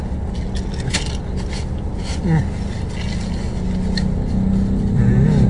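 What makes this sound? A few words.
car engine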